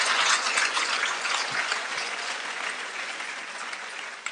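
Congregation applauding, gradually dying away.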